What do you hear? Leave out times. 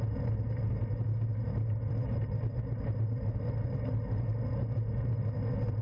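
Steady, loud low rumble of wind and road vibration picked up by a handlebar-mounted GoPro Hero 2 while riding a bicycle.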